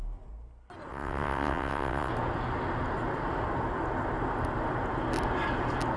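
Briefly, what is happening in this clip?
A faint low hum.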